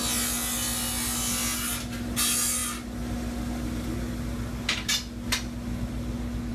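A power saw cutting through a golf club shaft for about two seconds, then a shorter second cut, over a steady motor hum. A few sharp clicks follow about four and a half seconds in.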